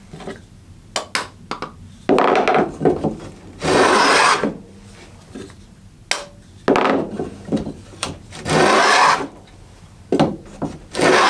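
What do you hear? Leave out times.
Wooden fillister (rabbet) plane cutting a rebate along the edge of a board.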